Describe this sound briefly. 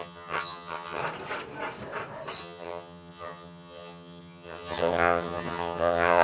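Dogs whining and barking, with two short high falling cries in the quieter first part.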